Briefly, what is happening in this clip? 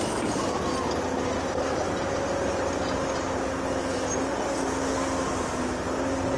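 Heavy Caterpillar earthmoving machines at work: a crawler dozer and a 390D excavator with their diesel engines running steadily, and the clanking of steel crawler tracks.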